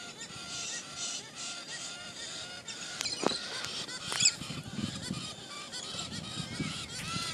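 A flock of galahs calling: many short, repeated, overlapping calls, with a few sharper, higher calls near the middle.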